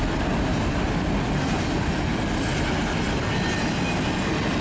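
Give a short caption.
Double-stack intermodal well cars of a Canadian National freight train rolling past on the rails: a steady, loud rolling noise of steel wheels on track.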